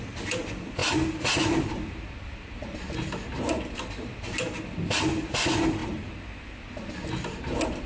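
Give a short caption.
Automatic wire cut-strip-tinning machine with servo drive running its cycle.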